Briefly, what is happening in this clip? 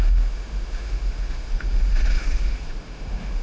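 Wind buffeting an action camera's microphone while skiing downhill, a continuous uneven rumble.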